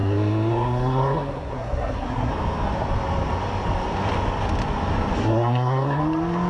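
A Scion FR-S / GT86's 2.0-litre flat-four engine accelerating. Its pitch climbs for about a second and a half, gives way to a rush of wind and tyre noise, then climbs again near the end.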